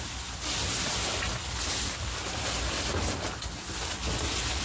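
Nylon fabric of a pop-up tent rustling as the tent is handled and moved, with several short knocks and clicks from its frame.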